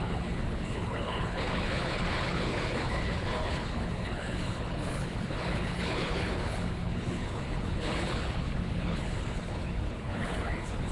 Kaohsiung Station, Taiwan - Station hall
In the station lobby, Voice message broadcasting station, Construction site noise